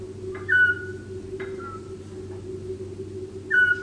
Monodendri village, scops owl on platan tree, voices from restaurant, water pump humming
greece, monodendri, evening, scops owl, voices
Tymfi, Greece, 25 May 2011